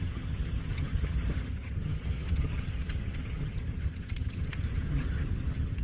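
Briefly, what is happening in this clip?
Skis sliding and scraping over snow while skiing downhill, with wind buffeting the camera microphone.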